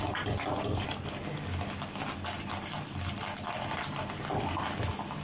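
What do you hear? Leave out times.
Thick sweet potato and custard kheer bubbling in a pan as it cooks down, its bubbles bursting in irregular soft pops and plops.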